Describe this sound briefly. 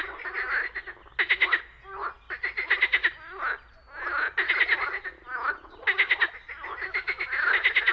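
A chorus of pond frogs croaking.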